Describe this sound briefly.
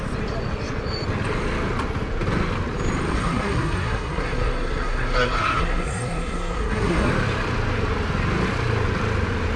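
Motorcycle riding slowly through city traffic, with a steady rush of wind and road noise over the microphone.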